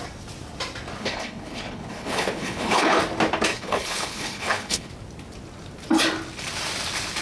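A cardboard box being handled and its flaps opened, then bubble wrap rustling and crinkling as it is pulled from around the packed item, with irregular crackles and taps.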